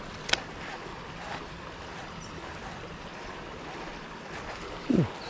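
Steady rush of fast-flowing river water running below a weir, with a sharp click about half a second in and a short sound falling in pitch near the end.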